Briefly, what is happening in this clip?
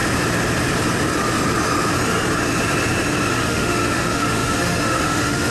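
Sendai Subway Tozai Line 2000 series linear-motor train running at speed through a tunnel, heard from the cab: a steady rumble with a thin high whine over it.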